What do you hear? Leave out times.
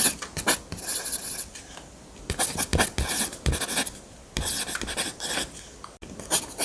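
Graphite pencil scratching across sketch paper in runs of quick strokes.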